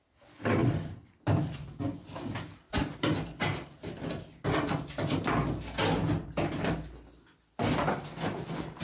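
A stick poking and scraping inside a sheet-metal barrel stove's firebox, clanking against the thin metal body and its open fire door in a run of irregular short knocks and scrapes.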